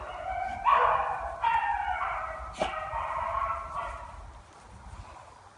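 Dogs barking, with drawn-out, wavering cries. There is one sharp click about two and a half seconds in, and the barking dies down over the last couple of seconds.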